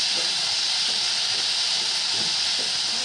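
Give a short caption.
Chopped onions and whole spices frying in hot oil in an aluminium kadhai, a steady sizzle, while a metal spatula stirs them with a few faint scrapes. The onions are at the stage of being fried until soft.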